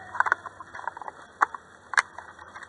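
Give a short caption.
Footsteps crunching through dry grass and undergrowth, with gear rustling and knocking against the body-worn camera. There are irregular sharp clicks and crackles.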